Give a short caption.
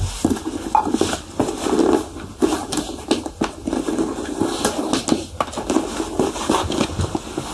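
Shoe polishing on leather: an irregular run of scratchy rubbing strokes with small crackles.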